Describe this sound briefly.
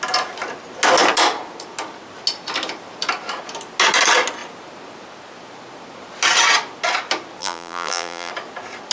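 Wire coat hanger pushed through the wedged-open top gap of a closed sectional garage door, scraping and tapping against the door and wooden header as it fishes for the opener's emergency release. Irregular clicks and rubs.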